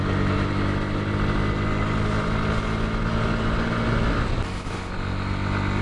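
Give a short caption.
Single-cylinder engine of a Bajaj Pulsar NS motorcycle running steadily under way, heard from the rider's seat.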